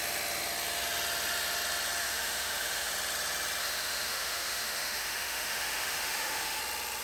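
Toyota 2GR-FE 3.5 L V6 engine idling steadily under the open hood while its cooling system is bled of air.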